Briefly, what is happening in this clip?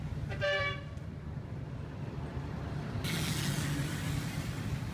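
Street traffic: vehicle engines running steadily.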